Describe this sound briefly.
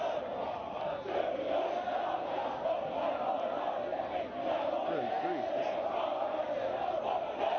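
Many voices shouting and chanting together in a steady, loud din with no pauses: a formation of Marine recruits calling running cadence.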